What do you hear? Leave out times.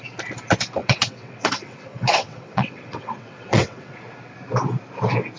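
Computer keyboard typing: irregular, fairly faint key clicks in quick runs.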